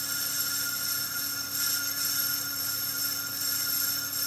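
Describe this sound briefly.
Metal lathe turning a Holset H1C turbo compressor plate, the cutting tool boring out its centre to take an HX40 thrust collar. It makes a loud, steady, high-pitched whining sound from the cut.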